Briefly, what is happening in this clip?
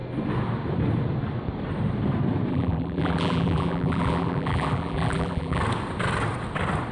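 Horse cantering on the sand footing of an indoor arena.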